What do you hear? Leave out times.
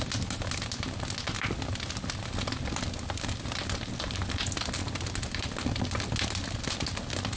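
Apple Pencil tip tapping and scratching on an iPad's glass screen while drawing: sparse, irregular light clicks over a faint low hum.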